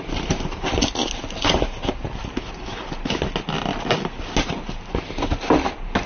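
Cardboard firework box being handled and opened by hand: irregular cardboard scrapes, rustles and taps, with a few sharper knocks about 1.5, 4.5 and 5.5 seconds in.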